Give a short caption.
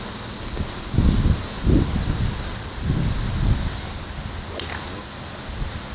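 Golf iron striking a ball on turf.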